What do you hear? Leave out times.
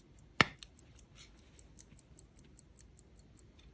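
A Henry Courvoisier detached-lever pocket watch ticking faintly, in rapid, even beats.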